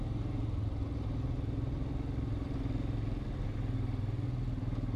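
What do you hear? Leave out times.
Motorcycle engine running steadily at low speed on rough gravel, heard from a helmet-mounted camera.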